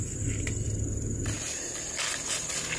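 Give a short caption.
Dry corn stalks and leaves rustling and snapping as ears of corn are picked by hand and the picker moves through the stalks, with a few sharp cracks. A steady high insect chirring runs underneath.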